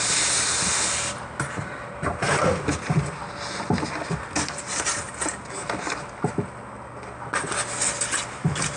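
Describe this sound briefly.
ATG tape gun drawn along mat board, laying strips of transfer tape.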